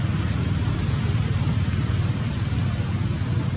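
Steady low rumble of outdoor background noise, with a fainter even hiss above it and no distinct calls or knocks.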